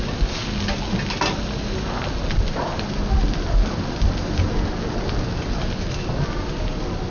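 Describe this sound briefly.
Split whole fish frying in oil on a flat steel griddle, with a steady sizzle. Metal spatulas scrape and tap against the griddle plate in sharp clicks.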